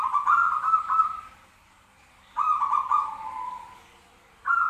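Zebra doves (perkutut) cooing, answering one another: three stuttering coo phrases of rapid notes, each about a second and a half long and a couple of seconds apart.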